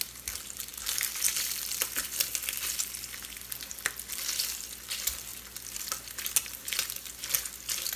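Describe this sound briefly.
Thick-cut bacon frying on the ribbed plate of an electric panini grill on high heat.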